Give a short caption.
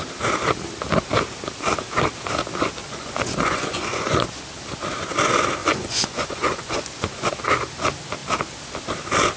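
Pen tip scratching across paper in short, irregular strokes, handwriting Korean letters; quiet, with small taps as the pen lifts and touches down.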